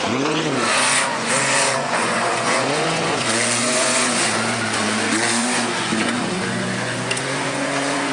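Banger racing cars' engines revving hard and easing off in turn as they tow caravans around the track, several engines overlapping with pitches rising and falling, over a steady rush of tyre and track noise.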